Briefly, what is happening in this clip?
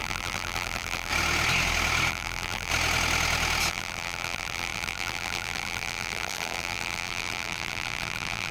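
Isuzu 4BB1 four-cylinder diesel engine idling steadily in the truck, with a few sharp clicks now and then.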